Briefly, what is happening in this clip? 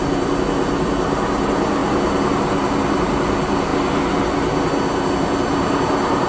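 Sukhoi Superjet 100's twin PowerJet SaM146 turbofans at takeoff power as the jet accelerates down the runway: a loud, steady jet noise with a held whine.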